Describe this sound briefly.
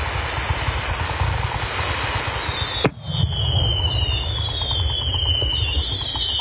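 Fireworks display: a dense, continuous rattle of fireworks cakes and shells launching and bursting.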